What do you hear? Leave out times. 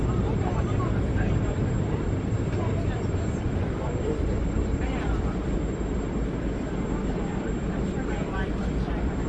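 Inside a moving coach bus: steady low engine and road rumble filling the cabin, with faint passenger voices in the background.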